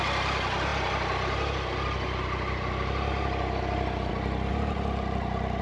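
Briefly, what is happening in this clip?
2015 Triumph Tiger 800 XCx's 800 cc inline three-cylinder engine idling steadily, freshly started.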